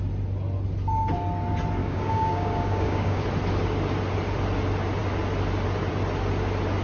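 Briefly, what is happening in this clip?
MTR C-train door chime as the doors open at the station.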